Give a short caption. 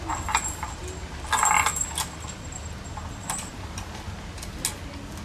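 Kittens playing on a sisal scratching post.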